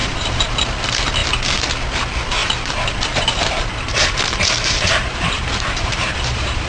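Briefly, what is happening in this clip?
A Border Collie cross's paws landing, scrabbling and padding on grass and against a tree trunk as it jumps and runs, heard as scattered irregular taps and thumps over a low steady rumble.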